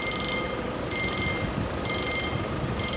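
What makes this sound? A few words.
crossing bell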